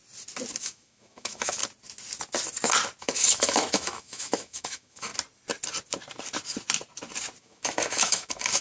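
Hands handling cardboard packaging: irregular rustling, scraping and soft knocks as cardboard pieces are shifted and an inner compartment is worked out of the box.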